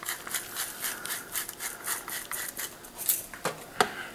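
Hand-twisted salt and pepper grinder grinding over a frying pan, a quiet run of short scraping strokes at about four a second. Two sharper knocks come near the end.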